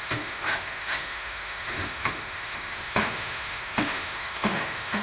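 Smashed beef patties and onions sizzling on a hot flat-top griddle, with a steady hiss. A metal spatula scrapes and taps the griddle surface about eight times as the patties are flipped.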